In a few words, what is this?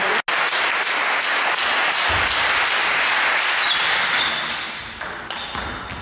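table tennis rally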